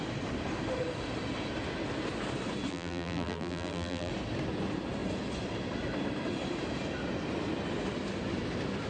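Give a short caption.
Mixed freight train of tank cars, gondolas and double-stack container cars rolling past at close range: a steady rumble of steel wheels on rail with clatter from the cars.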